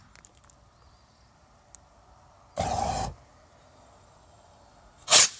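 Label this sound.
exhaust flamethrower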